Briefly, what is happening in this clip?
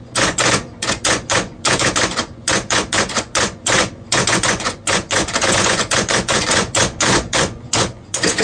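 IBM Selectric II Correcting electric typewriter being typed on: the golf-ball typeball strikes the paper in fast, sharp clatters.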